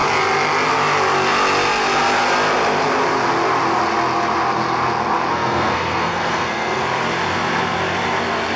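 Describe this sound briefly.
Two drag cars launching and making a full-throttle quarter-mile pass, their engines loud and steady at wide-open throttle.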